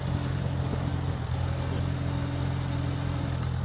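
1949 Farmall Cub's four-cylinder flathead gas engine running steadily.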